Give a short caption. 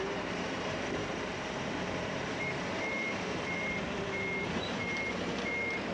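Propane forklift running close by, its engine pitch rising and falling as it carries and lifts a crate.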